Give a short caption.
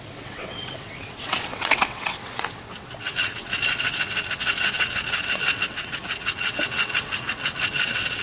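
Feed pellets rattled fast inside a stemmed wine glass.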